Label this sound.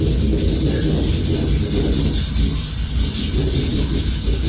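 marker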